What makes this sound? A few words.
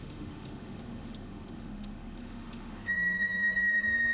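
garbage truck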